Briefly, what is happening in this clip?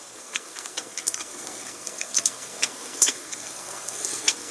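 Close-up eating sounds.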